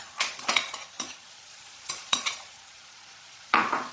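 A metal spoon scraping and clinking against a metal kadai as fried elephant yam pieces are stirred into the spiced oil masala, over a faint sizzle of frying. There are quick strokes in the first second and a half, two more just after two seconds, and a louder one near the end.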